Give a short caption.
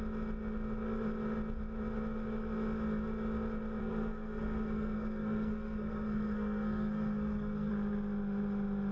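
Motorcycle engine running steadily at cruising speed, heard from a camera mounted on the bike's fairing, over a low rumble of wind and road.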